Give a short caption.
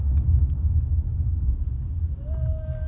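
Low, steady road and engine rumble inside a moving Toyota car's cabin.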